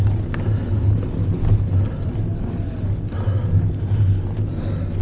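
Mountain bike riding noise on a paved lane: a steady low rumble of wind on the camera microphone, with scattered light ticks and clatter from the bike.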